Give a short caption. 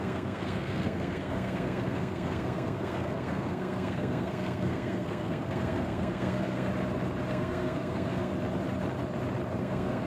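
John Deere 5310 tractor's three-cylinder diesel engine running steadily at speed, heard from on board the tractor.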